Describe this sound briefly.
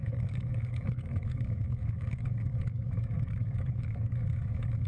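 Steady low rumble of a vehicle under way at an even speed: engine and road noise with no change in pitch.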